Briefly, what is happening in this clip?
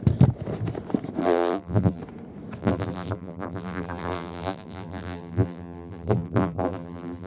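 Plastic shrink wrap being torn and crinkled off sealed trading-card boxes, with irregular crackles, scrapes and small knocks as the cardboard boxes are handled.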